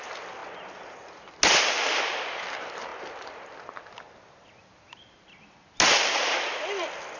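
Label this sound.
pistol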